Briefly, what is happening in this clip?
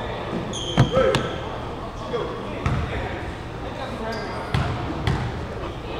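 Basketball bouncing on a hardwood gym floor in a large, echoing hall, mixed with the voices of players and spectators. It starts with a few separate bounces.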